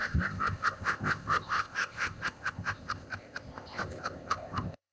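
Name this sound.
duck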